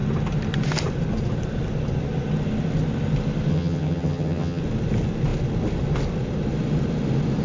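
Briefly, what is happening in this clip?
Steady engine and road noise from inside the cabin of a moving vehicle, a constant low hum.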